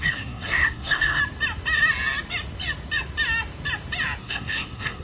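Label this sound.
predator call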